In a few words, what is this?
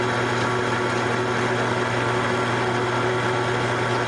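lathe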